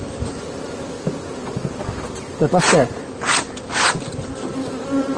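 Honeybees from a strong, newly hived colony buzzing around their wooden hive box in a faint, steady hum. A few brief scrapes or rustles come about two and a half to four seconds in.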